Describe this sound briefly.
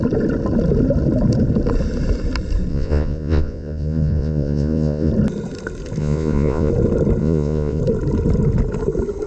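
Muffled underwater water noise on an underwater camera.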